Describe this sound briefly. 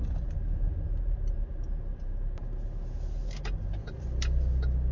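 Car engine and road noise heard from inside the cabin as the car drives slowly, a steady low rumble.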